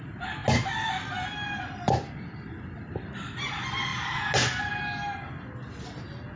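Axe blows on a log while splitting firewood: three sharp strikes at about a half, one and a half and four seconds in. A rooster crows twice between the strikes.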